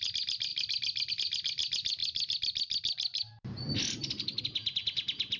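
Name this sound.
songbird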